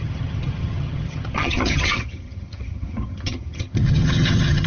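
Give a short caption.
Liquid sloshing and splashing from a plastic fuel container in scattered bursts.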